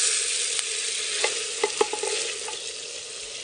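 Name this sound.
water pouring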